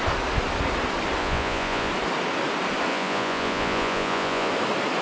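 Shallow mountain-stream rapids: water rushing steadily over rocks, with a low rumble underneath that fades out about two and a half seconds in.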